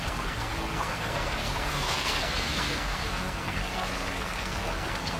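Shallow river water flowing and trickling steadily, with a brief louder swish of water about one and a half seconds in.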